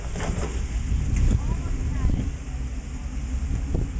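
A modified rock-crawling Jeep's engine running low and slow as it crawls over boulders, a steady low rumble with scattered short knocks.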